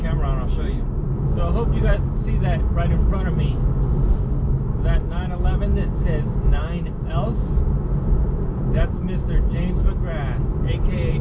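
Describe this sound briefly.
A man talking over the steady low drone of a Porsche 911 cruising at highway speed, heard from inside the cabin as engine and tyre noise.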